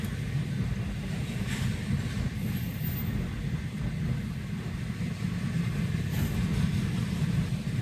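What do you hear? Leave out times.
Long freight train of boxcars and container cars rolling past a level crossing, a steady low rumble of wheels on rail, heard from inside a stopped car.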